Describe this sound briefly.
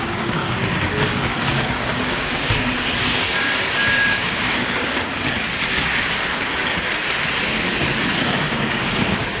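HO-scale Thomas the Tank Engine model train running along its track, a steady whir and rattle of motor and wheels heard close up from a coach it pulls.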